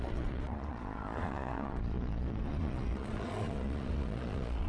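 Wind rumbling on the microphone over steady outdoor street noise, with a faint low hum coming in about three seconds in.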